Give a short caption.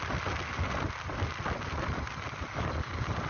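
Wind buffeting a phone's microphone, an uneven low rumble over a steady outdoor hiss.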